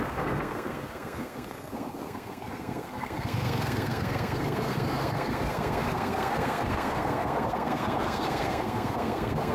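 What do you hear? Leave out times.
Motorcycle running at low road speed as it is ridden, with wind noise on the microphone.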